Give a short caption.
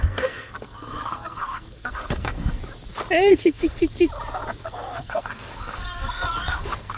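Yamaha Grizzly ATV's single-cylinder engine running steadily.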